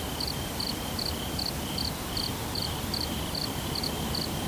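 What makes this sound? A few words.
cricket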